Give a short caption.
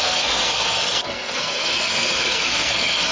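Electric drive motor and gear drivetrain of a 1/8-scale RC crawler with its wheels spinning freely in the air. After a few sharp clicks, the motor gives about ten short throttle blips of whirring.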